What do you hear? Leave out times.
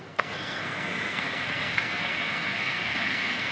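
A few scattered knocks and clicks.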